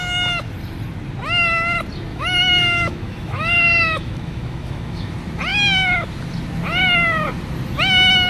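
A kitten meowing again and again: seven short, high meows about half a second each, fairly evenly spaced. A steady low background rumble runs underneath.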